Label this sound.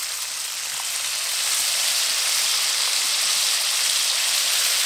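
frying chicken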